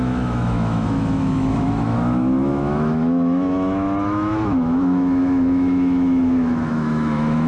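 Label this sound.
motorcycle engine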